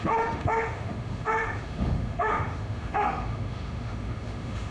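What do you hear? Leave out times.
Small long-haired dog giving short, high-pitched whimpering yips, often in pairs or threes, about a dozen in all, while its fur is handled.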